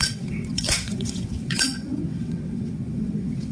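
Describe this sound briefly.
Zippo windproof lighter's hinged metal lid being flicked open and snapped shut, six sharp metallic clicks with a brief ring, in two groups.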